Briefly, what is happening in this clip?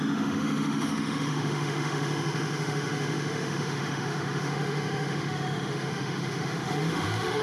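Off-road 4x4 engine running steadily.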